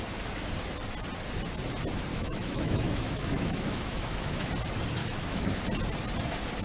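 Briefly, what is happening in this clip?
Steady rain falling, a dense even hiss with a low rumble underneath.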